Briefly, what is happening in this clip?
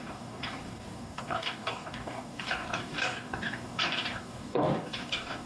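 Irregular metal clinks, rattles and knocks from hands working on a heavy automatic threading attachment hung from an engine hoist chain.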